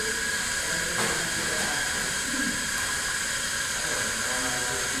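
Steady hissing from a pan of white sauce heating on a portable tabletop gas stove.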